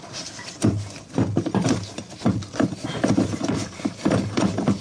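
A run of about a dozen irregular knocks: a flathead screwdriver struck with a hammer to tap the fuel pump's metal lock ring loose around the top of the fuel tank.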